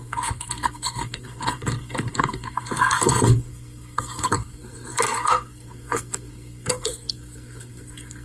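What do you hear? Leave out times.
Hands handling a small plastic magic-trick box and its string: irregular light clicks, taps and scrapes, with a couple of dull thumps, over a faint steady low hum.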